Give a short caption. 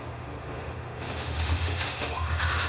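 Teeth being brushed with a manual toothbrush: uneven stretches of scrubbing.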